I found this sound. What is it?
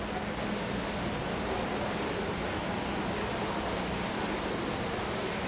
Ambience and walla from a Medellin's metro station with frequent trains passing by Quad. Recorded with Zoom H3-VR.